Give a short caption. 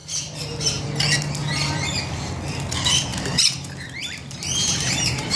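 A flock of rainbow lorikeets keeps up shrill, overlapping screeching calls while they bathe, over the splashing and trickling of water in a small fountain pool.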